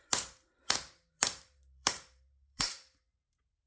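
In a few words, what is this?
smartphone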